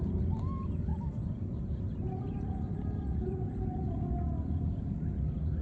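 Thin, faint calls of a baby monkey: a short rising call about half a second in and a longer, fairly level one from about two to four and a half seconds. Under them run a steady low rumble and a steady high-pitched buzz, the rumble being the loudest sound.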